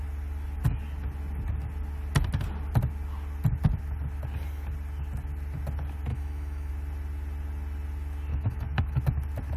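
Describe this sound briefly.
Scattered computer keyboard keystrokes and clicks over a steady low electrical hum.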